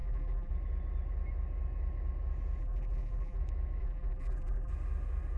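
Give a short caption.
Taiwan Railways R22 diesel-electric locomotive idling steadily while standing, a deep engine rumble with a faint steady whine.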